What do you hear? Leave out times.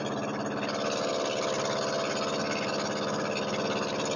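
An outrigger boat's engine running steadily under way.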